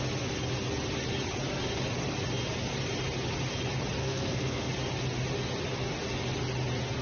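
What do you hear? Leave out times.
Steady mechanical hum with a low drone and an even airy hiss, unchanging throughout.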